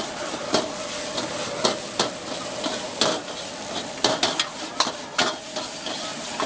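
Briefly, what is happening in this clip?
Rice vermicelli stir-frying in a wok over a gas burner.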